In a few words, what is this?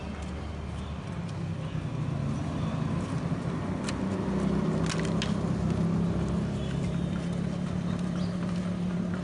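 street traffic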